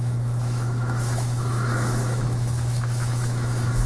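A steady low hum over faint room tone, with no distinct sounds rising above it.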